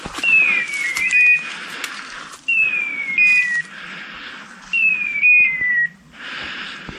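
Hunting-dog beeper collars sounding in point mode: a falling, whistle-like call repeating about every two seconds, with short steady beeps from a second collar laid over it. This signals that the setters are standing on point.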